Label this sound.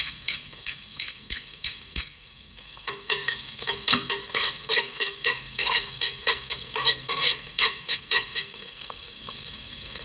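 frying food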